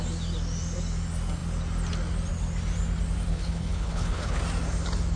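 Radio-controlled racing cars lapping a track, their motors whining up and down in pitch as they speed past, over a steady low rumble.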